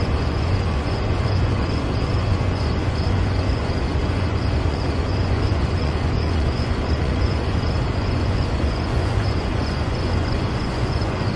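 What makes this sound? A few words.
cricket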